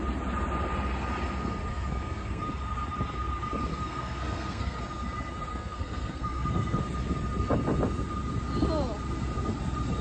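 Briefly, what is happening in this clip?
Freight train hauled by Norfolk Southern diesel locomotives rounding a sharp curve: a steady low rumble of engines and cars, with a continuous high-pitched wheel squeal from the curve.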